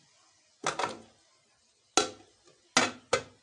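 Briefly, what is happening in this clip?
Aluminium lid being set on an aluminium cooking pot.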